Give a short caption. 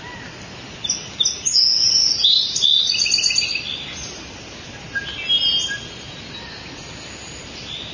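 Several wild birds chirping and calling in rainforest, over a steady background of forest noise. The calls come in short, quick clusters of high chirps.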